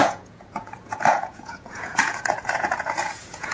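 Fingers picking at and peeling tape off a small cardboard box: three sharp clicks about a second apart, then a stretch of soft rustling and scratching.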